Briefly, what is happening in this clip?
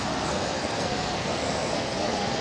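Steady rush of fast-flowing water tumbling over and between concrete blocks.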